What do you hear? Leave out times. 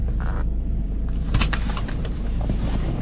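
Alfa Romeo 159 running with a steady low engine and road rumble, broken by scattered sharp clicks and knocks.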